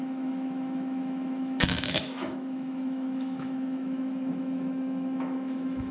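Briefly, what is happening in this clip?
MIG welder laying tack welds on a sheet-metal patch panel.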